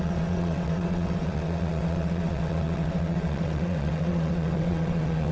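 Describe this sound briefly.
Polaris General XP 1000's 999 cc parallel-twin engine running steadily.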